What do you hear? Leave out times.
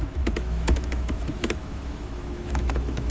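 Typing on a computer keyboard: irregular key clicks, some in quick runs.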